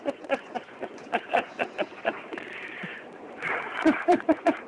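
People laughing in quick repeated 'ha-ha' bursts, about four or five a second, breaking off for about a second midway and then starting again.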